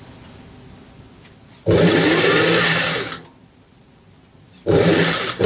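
Industrial sewing machine stitching in two runs: about one and a half seconds in it runs for a second and a half and stops, then starts again a little over a second later and keeps going.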